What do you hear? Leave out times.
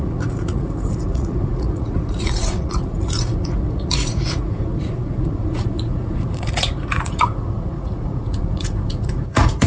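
Chopsticks clicking softly as crisp mochi pieces are set on a wire rack.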